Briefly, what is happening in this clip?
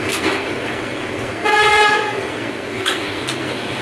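Sharp metallic clicks and taps from handling and screwing together aluminium window-frame profiles, some single and some in quick clusters, over a steady background noise.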